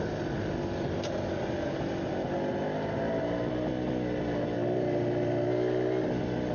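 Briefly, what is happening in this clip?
Motorcycle engine running under way, heard from the rider's seat.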